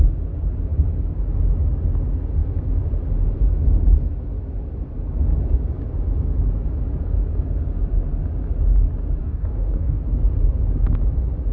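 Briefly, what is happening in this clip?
Steady low rumble of a car driving, tyre and engine noise heard from inside the cabin.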